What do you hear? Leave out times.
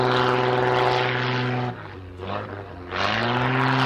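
Extra 330 aerobatic plane's six-cylinder piston engine and propeller running hard through aerobatic manoeuvres.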